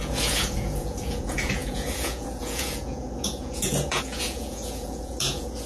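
Eating noises at a meal table: a metal fork and spoon clinking and scraping against a ceramic bowl of noodles, with a few sharp clicks near the start, about three and a half seconds in and near the end.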